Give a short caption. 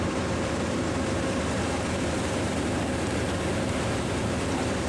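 Steady rush of wind and water over the low drone of a sport-fishing boat's engine while it trolls at sea.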